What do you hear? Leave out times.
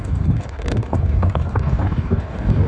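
Wind buffeting the microphone on a moving bicycle ride.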